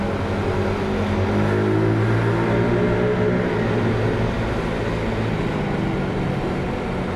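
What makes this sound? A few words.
scooter engine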